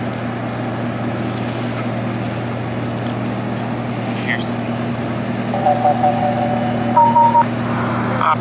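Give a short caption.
Crab boat's diesel engine running at slow speed in a steady hum.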